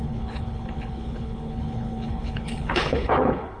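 Small wire cutters snipping the lead of a lithium-ion battery pack's BMS board, a short cluster of sharp snips and handling sounds about three seconds in, after a few light clicks over a steady low hum.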